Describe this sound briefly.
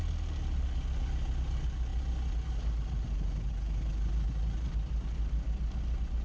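Ford Model T's four-cylinder engine running as the open car drives along, with heavy wind rumble on the microphone.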